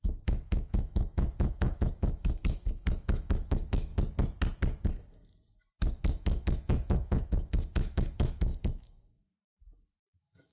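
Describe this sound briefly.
Metal meat tenderizer mallet pounding a pork loin cutlet on a wooden cutting board.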